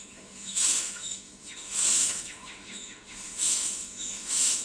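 Washed basmati rice being poured, a little at a time, into a pot of boiling water. Each pour makes a short hissing patter, about once a second.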